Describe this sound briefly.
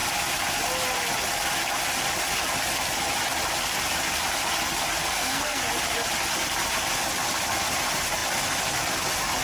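A small waterfall: a thin stream of water falling from a spout onto rocks, making a steady, unbroken rushing splash.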